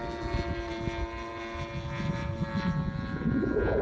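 Vertigo 2M RC aerobatic plane's fuel-burning model engine and propeller heard in flight: a steady drone whose pitch eases down slightly. The engine is being broken in gently and runs a little rich. Wind rumbles on the microphone, rising to a louder rush of noise near the end.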